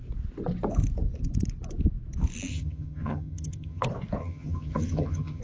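Spinning reel being wound to retrieve a soft-plastic lure: irregular small mechanical clicks and knocks over a steady low rumble, with a short hiss about two and a half seconds in.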